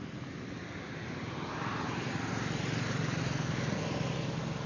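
Motor vehicle engine droning steadily while travelling along a road, with wind and road noise. It grows louder about two seconds in.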